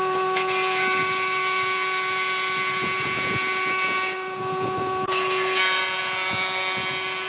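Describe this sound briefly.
Electric wood planer running, a steady whine over the rough noise of boards being planed, with chips flying off the cutterhead.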